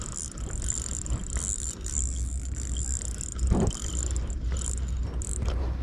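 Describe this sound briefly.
Fishing reel being cranked to reel in a hooked carp.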